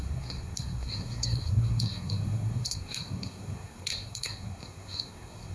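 Scattered faint clicks and taps of small plastic action-figure parts, a hair piece and head, being handled and fitted together, the sharpest clicks a little before the end. Underneath, a soft low rumble from the handling.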